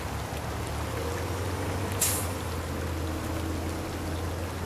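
Steady background noise with a low hum underneath, and one short hiss about two seconds in.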